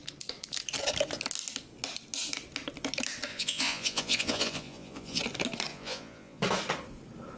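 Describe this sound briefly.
Hands working stiff plastic packaging: a long run of irregular crinkling, scratching and sharp clicks as a new laptop RAM stick (SODIMM) is taken out of it.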